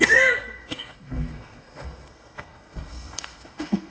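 A person coughing: one short, loud cough just after the start and a smaller one about a second in.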